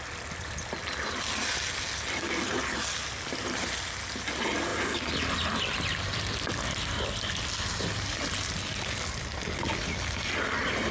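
Prawn masala curry sizzling in a hot pot while a wooden spatula stirs and scrapes through it, with one sharp knock against the pot about six and a half seconds in.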